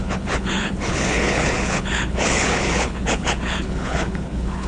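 A person blowing on a spoonful of hot chicken pot pie to cool it: a series of short puffs of breath through pursed lips.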